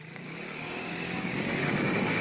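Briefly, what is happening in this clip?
Romet Router City Line 50 scooter, bored out to 72 cc with an aftermarket variator, accelerating at full throttle; the engine noise is mixed with heavy wind rush on the microphone.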